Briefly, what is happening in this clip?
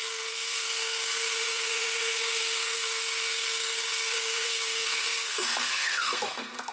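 Angle grinder working the rusty steel of a cleaver blade.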